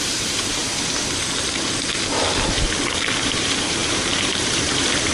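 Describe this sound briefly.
Mountain bike riding along a trail: a steady rushing hiss of wind and tyre noise.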